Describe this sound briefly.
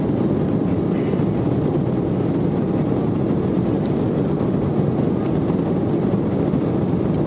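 Steady, deep rushing cabin noise inside an Embraer 190 airliner in flight: its GE CF34-10E turbofan engines and the airflow over the fuselage, even and unbroken.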